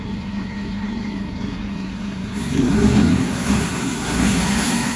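Champion 2000i inverter generator running steadily in eco mode. About two and a half seconds in, a corded electric drill powered by it starts up and runs in two spells, its pitch rising and falling, before easing off near the end.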